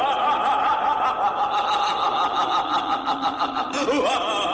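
A long, high-pitched cackling laugh with rapid pulses, wavering in pitch and falling near the end.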